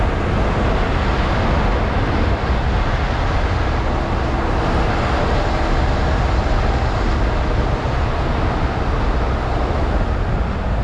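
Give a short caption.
A car driving along a country road: steady tyre, road and engine noise, with the engine pitch drifting up and down a little.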